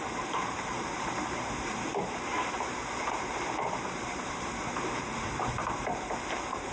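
Steady hiss of an old film soundtrack, with scattered faint clicks and ticks.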